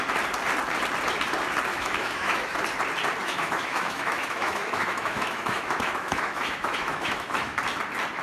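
Audience applauding, many hands clapping at once.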